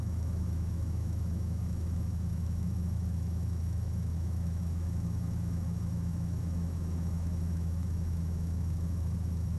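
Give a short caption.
Ikarus C42 microlight's engine and propeller droning steadily in cruise flight, heard from the cockpit.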